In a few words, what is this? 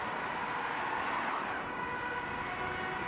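siren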